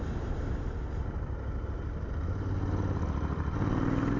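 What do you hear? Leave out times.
A motorcycle engine running at road speed, with wind noise on the handlebar microphone, on a rough unpaved road.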